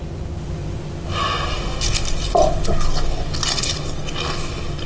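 A person biting into food and crunching it while chewing, with crackly crunches in the second half.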